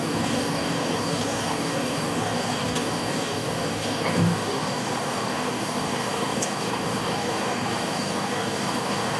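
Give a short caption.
Reedrill SK25 blasthole drill rig's diesel engine running steadily.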